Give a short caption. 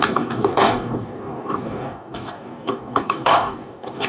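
Lego plates and tiles being pressed onto the model's studs: a handful of sharp plastic clicks at uneven intervals, with fingers rubbing and handling the pieces in between.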